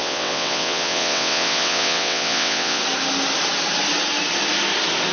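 Keihan 2400-series electric commuter train pulling out past the platform, with steady running noise and a motor whine that slowly rises in pitch as it gathers speed.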